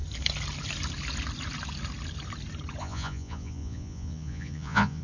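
Rusty, iron-laden water from a water heater flush poured out of a plastic bucket onto pavement, splashing and trickling for about three seconds before tailing off. A short thump near the end.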